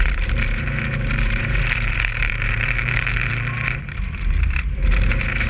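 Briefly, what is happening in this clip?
Stripped demolition-derby car's engine running under way, its pitch rising and falling with the throttle a few times, over a steady rushing noise from the moving car.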